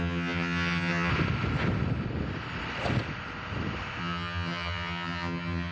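Heavy construction machinery engine running steadily, a continuous rumble with a hiss above it that eases off about five seconds in.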